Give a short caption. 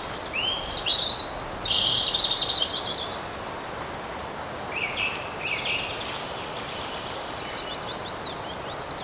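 Songbirds singing in spring woodland.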